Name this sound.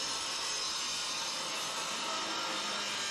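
power saw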